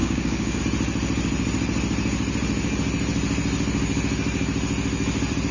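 Motorcycle engine idling steadily with an even pulse.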